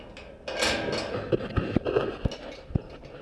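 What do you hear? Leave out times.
Rattling and sharp metallic knocks and clanks at a metal cattle-pen gate and feed barrier as young heifers crowd against it.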